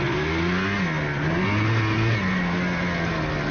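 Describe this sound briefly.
1994 Yamaha Blaster 200's single-cylinder two-stroke engine running under way, its pitch rising and falling again and again as it revs up and eases off.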